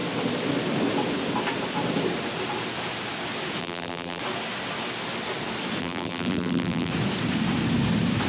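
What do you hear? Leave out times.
Thunderstorm: heavy rain falling steadily on a patio, lawn and swimming pool.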